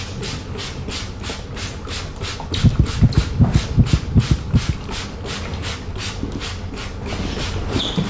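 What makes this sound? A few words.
scraping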